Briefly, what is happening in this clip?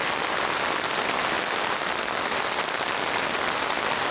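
Steady rain falling on the fabric of a dome tent, heard from inside.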